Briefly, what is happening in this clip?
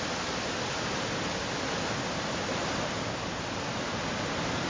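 Steady rush of white water: the Göta älv, released through dam spillway gates, pouring down a rocky gorge in rapids.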